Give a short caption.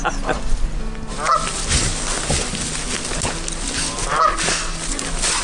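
Geese honking at a dog.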